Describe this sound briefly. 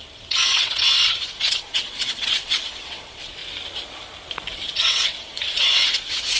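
Telescopic pole pruner working among hazelnut branches to top the shoots.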